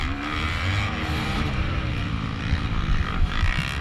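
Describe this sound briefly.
Motocross bike engine at racing speed, heard from a camera mounted on the bike. The revs rise and fall again and again through the corners, under a steady rush of wind and noise.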